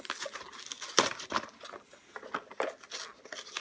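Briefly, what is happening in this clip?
A small cardboard mailing box and its paper wrapping being opened by hand: rustling, tearing and crinkling, with scattered sharp snaps.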